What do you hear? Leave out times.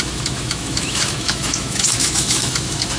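Chef's knife and fork cutting cooked chicken breast on a cutting board: a run of light, irregular clicks and taps of the blade and fork against the board, over a low steady hum.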